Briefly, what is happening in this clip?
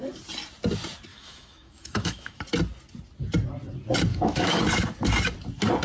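A wooden stir stick scraping and knocking around the inside of a metal paint tin as paint is mixed, in an irregular run of scrapes and taps.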